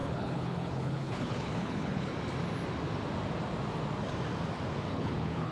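Busy city road traffic: a steady wash of car and motorcycle engines and tyre noise from passing vehicles, with a low engine hum underneath.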